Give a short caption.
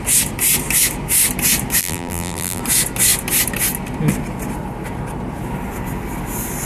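A kitchen surface being wiped briskly by hand.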